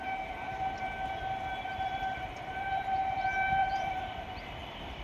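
Long, steady horn blast from a distant approaching WAP7 electric locomotive: one held note that swells about three seconds in and stops a little before the end, over a low rumble.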